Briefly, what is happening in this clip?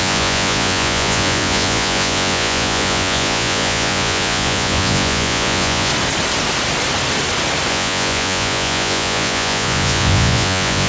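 Steady rain falling during a thunderstorm.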